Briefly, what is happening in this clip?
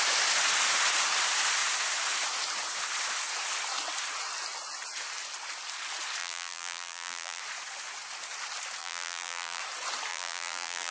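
Sea surf washing against a rocky shore.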